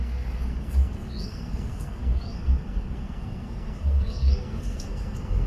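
Short, high, rising bird chirps, about five of them spaced out over a few seconds, over an uneven low rumble.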